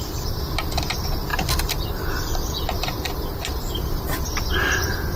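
Plastic push-buttons on a plug-in energy meter clicking, about a dozen faint, irregular presses, as the meter's readings are reset.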